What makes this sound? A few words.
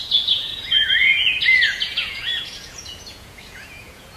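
bird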